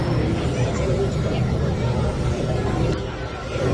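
Outdoor crowd ambience: people talking in the background over a steady low rumble.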